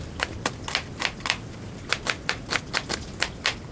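Knife chopping red onion on a plastic cutting board: a run of sharp taps, about four a second, as the blade strikes the board with each cut. There is a short pause about halfway through.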